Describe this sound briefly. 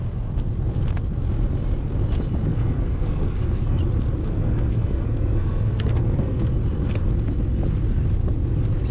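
Steady wind rumble on the microphone of a moving bicycle.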